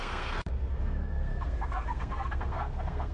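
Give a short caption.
Diesel semi-truck engines running steadily.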